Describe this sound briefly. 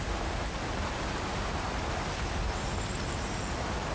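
Steady outdoor background noise: an even hiss with a low, unsteady rumble underneath.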